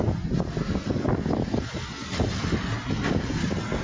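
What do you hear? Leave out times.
A freight train's covered steel-coil wagons rolling past at speed: a steady rumble of wheels on rail, broken by frequent sharp knocks and clatters from the wheels and couplings.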